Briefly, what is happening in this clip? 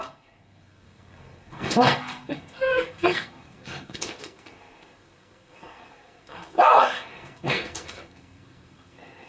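Small curly-coated dog barking in short bouts of one to four barks.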